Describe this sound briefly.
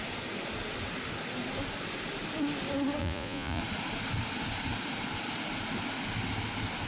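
Wind buffeting the microphone, a low rumble that swells and fades, over a steady hiss.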